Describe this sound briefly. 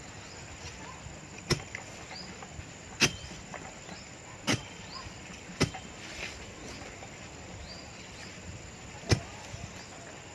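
A long iron digging bar jabbed into the soil to make a fence-post hole, striking the ground with about a dozen sharp knocks at uneven intervals.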